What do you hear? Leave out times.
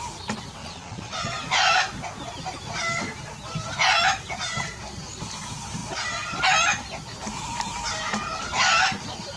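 Chickens clucking.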